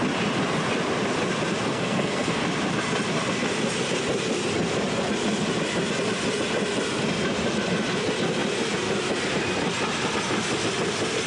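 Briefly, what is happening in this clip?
Freight train cars passing at close range: the steady, loud rumble of steel wheels rolling on the rails, even throughout.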